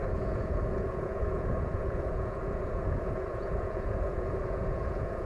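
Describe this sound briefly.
Wind rushing over the microphone and tyres rolling on asphalt while riding an e-bike at a steady speed, with a steady whine from the bike's electric motor.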